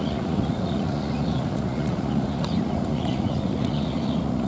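A cat eating from a plastic tray: faint, irregular chewing clicks over a steady low outdoor rumble.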